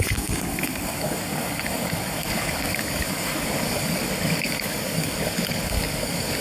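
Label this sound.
flowing water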